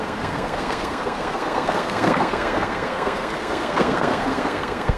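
Seawater washing and lapping with wind on the microphone, and a few faint splashes.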